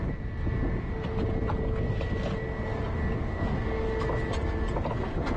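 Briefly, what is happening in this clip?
Hangkai 12 hp outboard motor running steadily as the small boat moves across choppy water, mixed with wind on the microphone and water against the hull.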